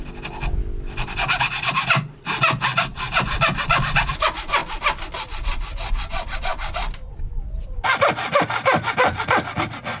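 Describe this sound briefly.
Japanese pull saw (ryoba) cutting dovetails by hand in a wooden board, in rapid, rhythmic strokes.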